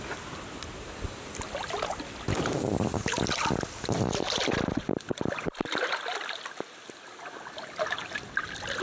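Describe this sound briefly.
Irregular splashing and rustling in a shallow, muddy stream bed with wet leaf litter, coming in uneven bursts with a few sharp clicks.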